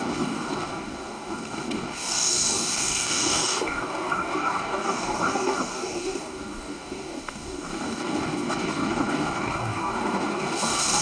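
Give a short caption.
Scuba diver breathing underwater through a regulator: hissing inhalations and rushing, bubbling exhalations.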